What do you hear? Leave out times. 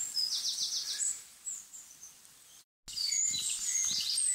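Small songbirds singing: high, rapid trills and short chirps, repeated several times, with a faint low rustle underneath.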